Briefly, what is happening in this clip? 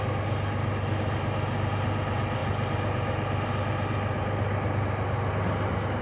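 Valmet 8150 tractor's 6.6-litre six-cylinder Sisu diesel idling steadily while it warms up after a cold start in freezing weather.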